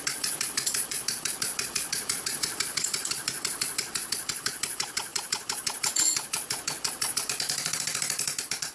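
Dismantled Copeland Compliant scroll compressor, its housing open, running slowly: a steady ticking of about five or six beats a second that quickens near the end as a low hum comes up with it. A single metallic clink about six seconds in.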